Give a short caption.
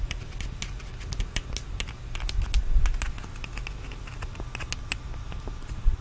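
Close-miked clicking, tapping and light scraping of a metal flashlight being handled and taken apart, its tube, screw-on head and batteries knocking together. Soft low bumps come in now and then.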